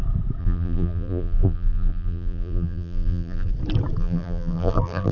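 Sea water sloshing and gurgling around a swimmer and his small board, with a heavy low rumble on the microphone.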